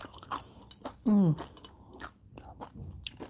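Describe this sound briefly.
Crunching and chewing of homemade nachos, tortilla chips loaded with salsa and sour cream: irregular crisp crunches.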